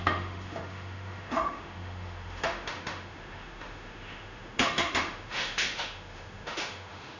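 Clear plastic cover panels clicking and clattering against the steel frame of a CNC machine's Z axis as they are fitted by hand: scattered short knocks, most of them bunched together about four and a half seconds in. A faint low hum underneath fades out about two and a half seconds in.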